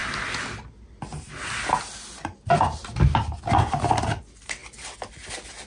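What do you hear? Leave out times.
Hands handling board game parts: plastic organiser trays, card stacks and cardboard tokens slid, lifted and set down in a cardboard box, with rubbing and scraping between a few sharp knocks.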